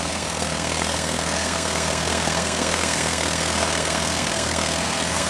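Steady mechanical noise of hand-held pneumatic breakers chipping apart an old reinforced-concrete bridge abutment, with a low hum underneath; it cuts off suddenly near the end.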